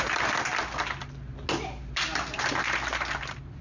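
A small group of onlookers clapping in two rounds: the first dies away about a second in, and the second starts sharply near the two-second mark and fades before the end.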